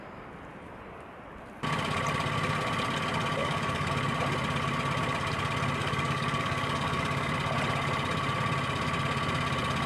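A motor running steadily with a constant whine and a low hum. It starts abruptly about one and a half seconds in, after faint outdoor ambience.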